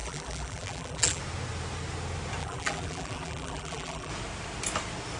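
A few sharp clinks of steel kitchen utensils, the loudest about a second in, over a steady low hum.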